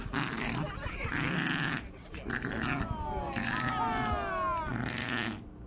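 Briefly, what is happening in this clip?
Small dog growling in play, in rapid repeated bursts close to the microphone.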